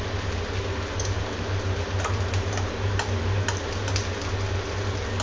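Light, irregular clicks and taps of a glass sauce bottle being shaken and tipped against a burger bun on a plate, over a steady low hum.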